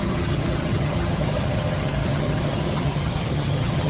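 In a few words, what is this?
machinery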